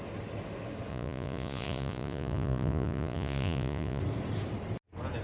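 Car driving noise from inside the moving car: a steady low engine and road drone with a few short hissing swells of wind or passing air. The sound cuts out completely for a split second near the end.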